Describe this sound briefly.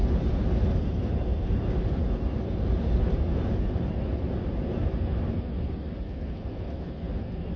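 Steady low rumble of a vehicle driving on a gravel road, heard from inside the cabin: tyre and road noise.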